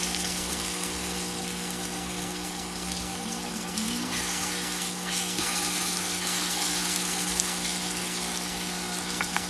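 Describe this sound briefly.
Seasoned oxtail pieces sizzling as they sear in hot olive oil in a large stainless steel stockpot, added one at a time with tongs.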